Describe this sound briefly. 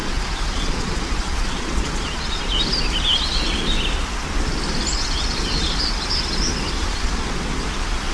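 Steady white noise with a deep rumble underneath, mixed with recorded garden birdsong.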